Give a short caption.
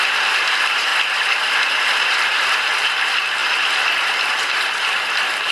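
Audience applauding.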